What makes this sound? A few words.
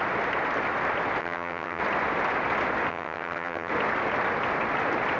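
applause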